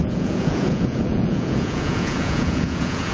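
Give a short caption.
Steady rain of a summer thunderstorm, with thunder rumbling low several times.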